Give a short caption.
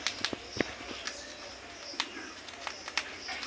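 A parakeet's beak biting and crunching a leafy sprig held in its foot: a scatter of short, sharp clicks, irregularly spaced, with a few faint high chirps.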